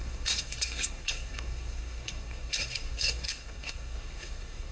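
Small steel open-end wrenches clicking against a brass fuel-valve fitting from a Coleman liquid-fuel stove as a nut is turned down and tightened: a scatter of light metallic clicks, bunched about half a second in and again around three seconds in.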